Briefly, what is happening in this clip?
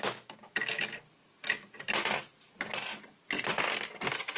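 Coins being fed quickly into a homemade Lego coin pusher, clinking and clattering as they drop onto the pile of other coins and plastic bricks.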